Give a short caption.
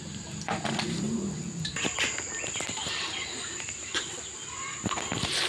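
A few sharp clicks and knocks as a plastic basin of freshly washed shrimp is handled.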